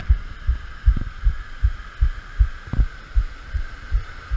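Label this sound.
camera handling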